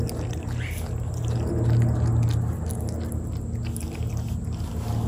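A steady low mechanical hum, with faint scattered clicks and rustles from a brushtail possum pawing at a cardboard box.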